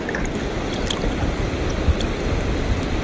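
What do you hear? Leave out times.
River water flowing steadily, an even wash of water noise, with a few scattered light ticks and taps.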